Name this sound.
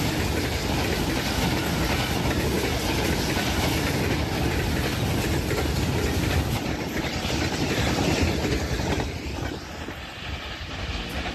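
train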